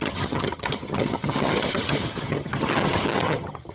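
Paper shopping bag rustling as folded pants are pulled out of it and handled, in irregular bursts that fade near the end.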